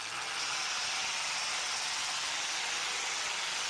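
Demolition derby truck engines at full throttle, a very loud rasping racket that starts suddenly and holds steady.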